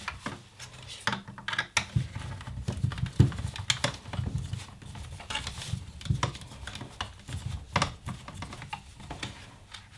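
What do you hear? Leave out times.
Small screwdriver work on the plastic main body of a Dyson V11 cordless vacuum: light, irregular clicks and scrapes as tiny screws are turned out, with handling knocks of the plastic unit on the worktop.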